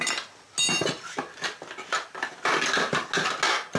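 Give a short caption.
Metal clanks and clinks from a manual transmission being taken apart on a concrete floor.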